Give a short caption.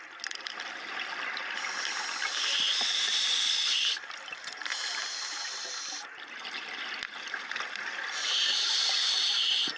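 Scuba diver breathing through an open-circuit regulator underwater.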